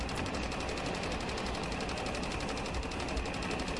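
A Keppe Motor, a small pulsed electric motor, running steadily on battery power, with a rapid, even mechanical ticking of more than ten ticks a second over a low hum.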